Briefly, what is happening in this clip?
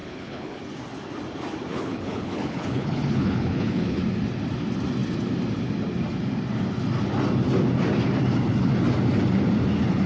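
Freight train of tank wagons rolling past close by: a steady rumble of wheels on the rails.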